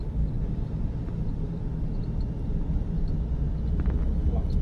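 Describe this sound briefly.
Car cabin noise while driving on a wet road: a steady low rumble of engine and tyres.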